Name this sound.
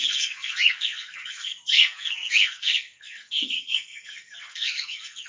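lovebird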